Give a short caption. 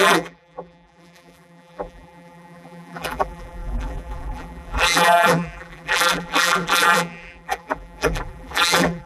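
Cordless drill driving screws into wooden boards in a string of short bursts with pauses between. A Phillips bit of the wrong size slips and chatters in the screw heads.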